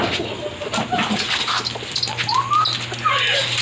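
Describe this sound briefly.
Short high-pitched squeaks during a dog's fight with a rat it has caught.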